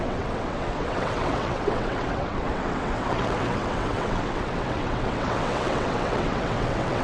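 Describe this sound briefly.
Small surf waves washing and breaking in shallow water, with water sloshing close to the microphone.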